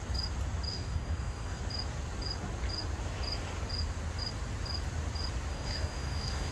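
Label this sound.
cricket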